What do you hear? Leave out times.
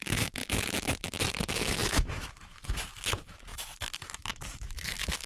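Velcro hook-and-loop fastener, a black loop circle on a red hook strip, being peeled apart and pressed back together again and again close to the microphone: dense, crunchy ripping crackle, with a few brief quieter pauses between pulls.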